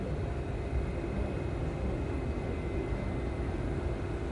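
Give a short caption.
Steady hum and rush of a Thomson–East Coast Line CT251 metro train standing at a platform with its doors open, heard from inside the car.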